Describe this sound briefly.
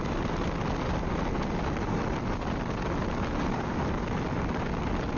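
Steady wind rush on the microphone of a motorcycle being ridden at road speed, mixed with the bike's engine and road noise.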